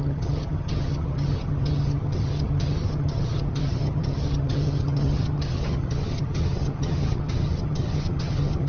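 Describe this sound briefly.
Aerosol spray can of Dupli-Color engine gloss clear coat hissing as it is sprayed onto a Trick Flow intake plenum. Under it runs a steady low hum.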